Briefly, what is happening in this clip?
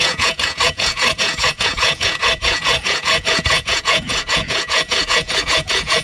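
Folding bow saw cutting through a dead spruce log in quick back-and-forth strokes.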